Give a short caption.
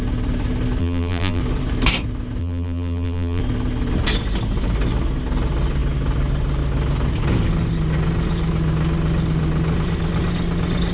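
Valmet 602 tractor engine running steadily.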